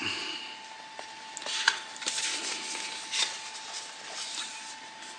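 A cardboard retail box being opened by hand: soft rustling and scraping of card and paper, with a few light clicks.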